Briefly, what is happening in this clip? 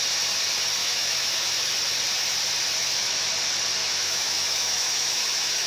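Sawmill bandsaw ripping a mahogany log into boards: the steady hiss of the blade cutting through wood over the hum of the saw's motor.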